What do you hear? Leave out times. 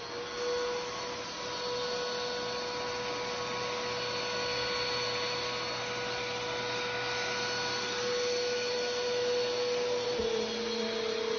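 Bissell PowerForce Compact Turbo upright vacuum's 6.2-amp motor running on a test after a service, with a steady high whine over a rush of air.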